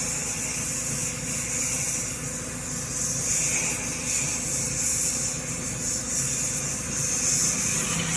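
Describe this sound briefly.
Gas cutting torch hissing steadily on red and blue oxy-fuel hoses while it cuts a steel plate, over a steady low machine hum.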